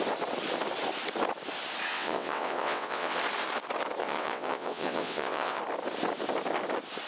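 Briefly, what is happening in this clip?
Strong, gusting storm wind from Hurricane Sandy blowing across the microphone: a continuous loud rush that swells and eases from gust to gust.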